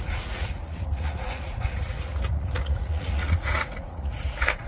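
Old engine oil pouring from the open drain-plug hole of a 2006 Mercury Grand Marquis's oil pan into a drain pan, a steady stream of liquid noise under a low rumble, with a few faint knocks.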